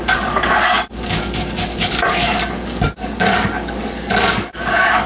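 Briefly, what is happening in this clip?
Chef's knife scraping and cutting on a wooden cutting board as an onion is trimmed and chopped.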